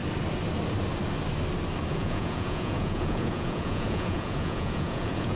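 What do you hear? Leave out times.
Steady low running noise of a Walt Disney World Mark VI monorail heard from inside the cabin as it travels along the beam: its rubber tyres on the concrete beam and its drive motors make an even drone with no break.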